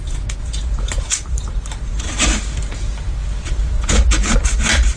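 Small knife peeling and cutting a ripe persimmon by hand: a run of short scrapes and clicks, thicker near the end, over a low steady hum.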